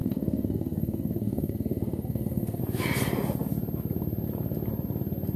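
A small engine running steadily with a low, even pulsing. About two and a half seconds in there is a brief hiss.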